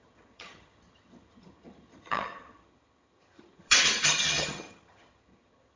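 A glass window being worked open: a sharp click, then two noisy scrapes of the frame moving, the second louder and about a second long.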